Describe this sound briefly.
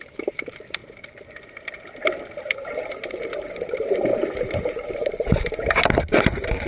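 Water heard from underwater: sparse sharp clicks.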